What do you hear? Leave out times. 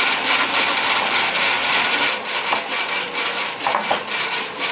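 Oliver 35 bandsaw cutting through a wooden bat blank: a steady sawing rasp with a high whine from the running blade.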